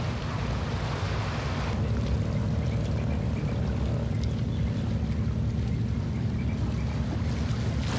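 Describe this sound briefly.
Small sea waves washing and lapping over shoreline rocks, surging several times, with wind rumbling on the microphone.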